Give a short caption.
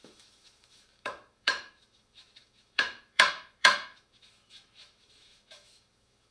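Hammer driving small nails into a plywood panel.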